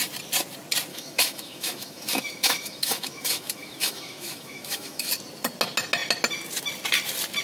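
Small hand hoe digging and scraping into garden soil around a plant, with scattered scrapes and small clinks, and a quick run of about eight sharper clinks about five and a half seconds in.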